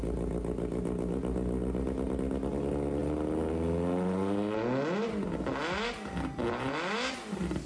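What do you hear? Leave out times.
Kawasaki ZX-6R's inline-four engine running through an SC Project slip-on exhaust.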